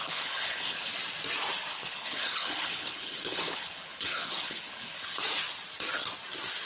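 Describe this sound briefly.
Chicken curry sizzling in a steel kadai, with scattered metal scrapes and knocks of stirring.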